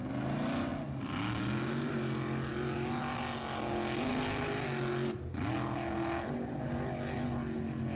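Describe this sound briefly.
Mega truck's supercharged alcohol-burning engine revving loudly while driving through deep mud.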